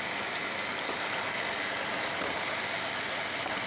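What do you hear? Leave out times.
Scattered taps and clicks of eggs being cracked and separated over a glass bowl.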